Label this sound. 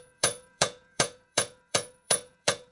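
impact driver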